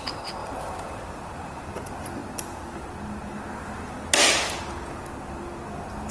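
Hand work on a Honda CR125 two-stroke engine as the power valve clip is unhooked and the side cover worked loose: a few light clicks and taps, then one louder knock with a short rasping tail about four and a half seconds in.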